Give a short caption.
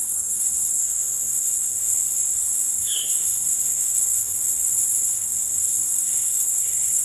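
A steady, high-pitched chorus of insects.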